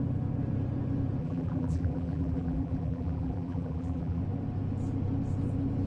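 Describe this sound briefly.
Mercedes-Benz O 530 Citaro city bus engine running steadily, a low drone heard from inside the passenger cabin, with a few faint rattles.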